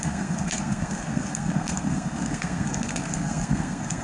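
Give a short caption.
Small wood campfire crackling faintly, with scattered sharp pops.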